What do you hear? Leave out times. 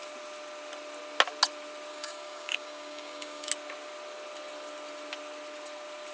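Scattered sharp knocks and taps as a sledge hammer head and other objects are handled and set down on a table.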